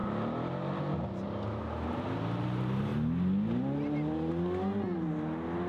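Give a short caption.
BMW M4 CSL's twin-turbo straight-six with a loud custom exhaust, accelerating hard.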